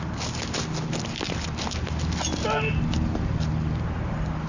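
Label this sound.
footsteps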